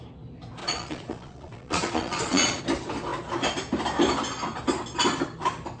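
Rustling and quick irregular clicking of food packaging and small items being handled on a counter. It starts about a second in and gets busier about a second later.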